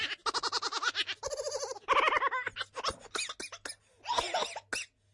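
A woman laughing, first in quick, evenly pulsed bursts for about two seconds, then in shorter, breathier snatches that trail off.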